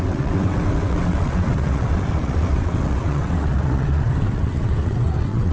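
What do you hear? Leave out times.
Car engine accelerating hard, its pitch climbing and dropping back several times as it goes through the gears.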